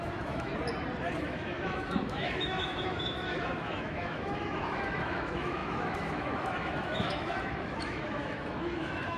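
Many overlapping voices echoing in a gymnasium crowd, with scattered thuds and a short high whistle about two and a half seconds in.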